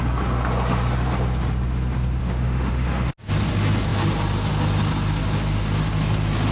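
Steady engine and road drone heard from inside a moving vehicle's cabin. The audio drops out for an instant about three seconds in, then a similar drone carries on.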